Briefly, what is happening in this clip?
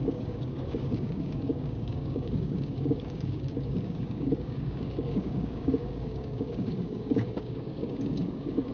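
Car driving through heavy rain, heard from inside: steady low road and engine rumble from the tyres on the wet road, with rain pattering on the car's body and windshield.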